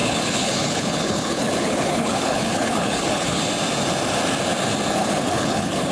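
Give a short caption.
Panavia Tornado's twin RB199 turbofan jet engines running steadily, a loud, even jet noise with most of its weight low.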